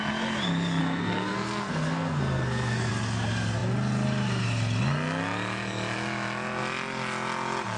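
Mega mud truck's engine revving hard as it drives the dirt course. The pitch surges up and drops back several times, holds high for a few seconds, then falls off near the end.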